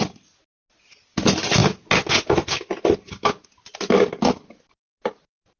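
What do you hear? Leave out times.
Large plastic liquid bottle handled and its cap twisted off: several short bursts of crinkly scraping and clicking plastic, ending in a single click.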